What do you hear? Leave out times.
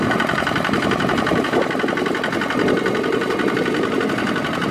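Single-cylinder diesel engine of a Kubota ZT155-powered walk-behind hand tractor running steadily under load while it plows wet paddy mud.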